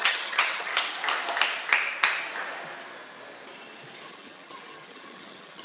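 Spectators in a sports hall clapping and cheering, with sharp claps about three a second and some shouts. It dies away about two seconds in, leaving quiet hall background.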